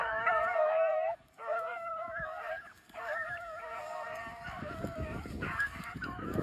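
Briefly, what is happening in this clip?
Several beagle-type hounds baying together as they run a scent trail, in long wavering bawls whose voices overlap, with brief breaks.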